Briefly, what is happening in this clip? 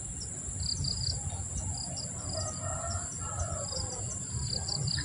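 Rural outdoor ambience: insects buzzing steadily at a high pitch, with small birds chirping over and over and a rooster crowing.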